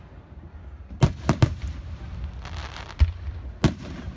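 Aerial firework shells bursting in a series of sharp bangs: three in quick succession about a second in, then single bangs about three and four seconds in, with a short hiss between them.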